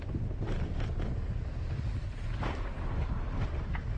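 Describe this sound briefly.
Wind buffeting the microphone of a camera on a descending mountain bike, with the bike rattling and clattering over the rough dirt trail.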